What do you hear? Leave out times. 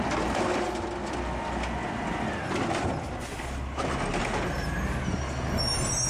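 Diesel garbage truck with an Amrep automated side-loader arm at work: the engine revs up and down again and again to drive the hydraulics as the arm grabs, lifts and dumps carts, with clanks from the arm and cart.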